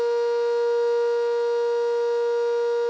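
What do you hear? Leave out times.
Sentry 10V outdoor warning siren sounding its steady alert signal: one loud, unwavering tone with a rich stack of overtones and slight swells in loudness.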